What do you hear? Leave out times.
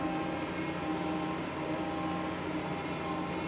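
Doosan DX225LCA excavator's diesel engine running steadily as the machine works, with a handful of short clanks and knocks.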